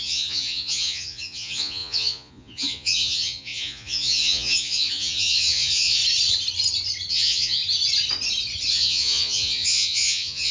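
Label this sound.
parrot flock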